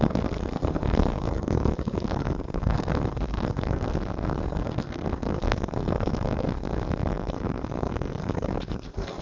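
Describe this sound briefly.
Wind buffeting the built-in microphone of a Proscan HD 720P action camera on the move, with many irregular knocks and rattles from the camera and its mount jolting over a bumpy path.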